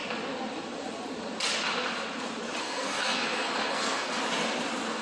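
Sharp knocks of ice hockey play, the puck and sticks striking, echoing in a rink over a steady background hubbub. Two loud knocks come about a second and a half apart, with a few lighter ones after.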